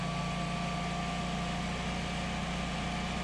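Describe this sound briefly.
Propane-fuelled Generac Guardian Series standby generator engine starting on a new battery: the last of the electric-starter cranking.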